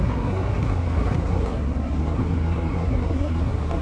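Adventure motorcycle engine running steadily while climbing a steep dirt trail, with even wind and road noise.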